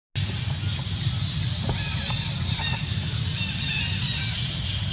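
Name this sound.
bird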